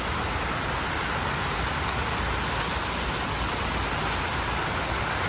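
Shower running: a steady, even rush of falling water.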